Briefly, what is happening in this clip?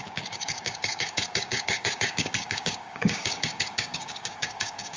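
Brush tip tapping on watercolour paper.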